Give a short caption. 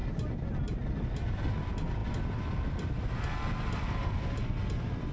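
Snowmobile engines running with a steady low rumble, close to the microphone.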